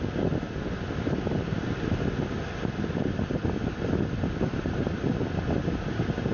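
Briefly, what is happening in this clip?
Steady cabin noise in a car driving slowly along a rough country road: a low rumble of tyres and engine with a constant, even rush over it.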